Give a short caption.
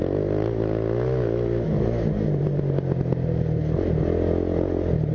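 Racing lawn mower's engine running hard, its pitch climbing and dropping again and again as the throttle is lifted and reopened through the bends, heard close up from the driver's seat.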